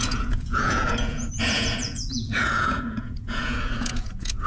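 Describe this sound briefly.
A climber's heavy, rapid breathing close to the microphone: quick, rhythmic breaths of hard exertion mid-climb, over a steady low rumble.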